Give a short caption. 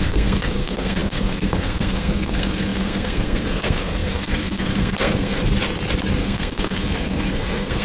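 Leaves rustling and crinkling with scattered light ticks and crackles as caterpillars are pulled out of rolled banana leaves by hand, over a faint steady hum.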